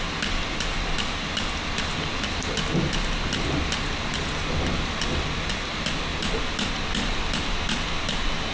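Light, sharp clicks at an uneven pace, about two or three a second. They come from clicking the computer's pointing device to dab brush strokes onto a layer mask.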